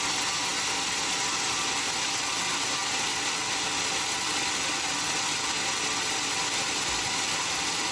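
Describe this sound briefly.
Homemade sawmill machinery running steadily: a constant mechanical hum with a layer of noise, unchanging in level throughout.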